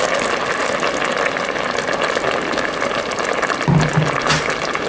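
Sauce simmering at a steady bubble in a stainless steel pot while liquid cream is poured in. About four seconds in comes a single knock, the loudest sound.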